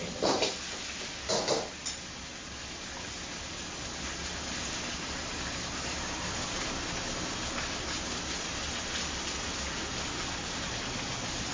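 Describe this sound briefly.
Fried rice being stir-fried in a wok: a steel ladle clanks and scrapes against the wok over the steady rush of the gas burner and sizzling rice. A louder hiss sets in late and cuts off suddenly.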